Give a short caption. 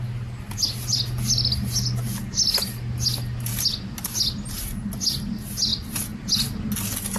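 Scraping and ticking of hand tools working lime mortar on stone.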